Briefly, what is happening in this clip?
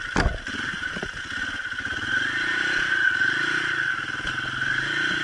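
Enduro motorcycle engine revving up and down as the bike works over a rutted, rocky dirt track, heard through a helmet-mounted camera.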